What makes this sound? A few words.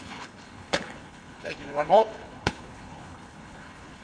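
rugby ball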